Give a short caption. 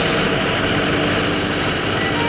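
Armoured military jeep's engine running steadily, with a few dull low thumps.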